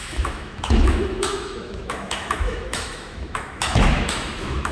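Table tennis ball being struck by rackets and bouncing on the table in a fast rally, sharp clicks about every half second. Two heavier thuds land among them, about a second in and near four seconds.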